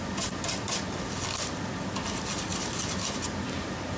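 Stiff-bristled stencil brush working paint over a plastic stencil: a faint, irregular run of short scratchy bristle strokes, a few a second.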